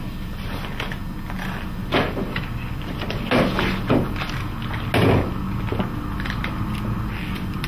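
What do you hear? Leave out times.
Metal window-fitting hardware parts and a window sash being handled on a workbench: scattered sharp clicks and clacks, about a dozen in all, over a faint steady hum.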